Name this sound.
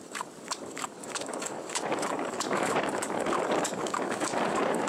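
horse hooves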